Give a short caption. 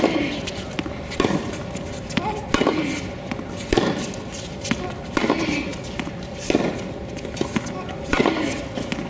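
Tennis rally on a hard court.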